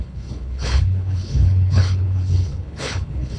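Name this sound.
breathing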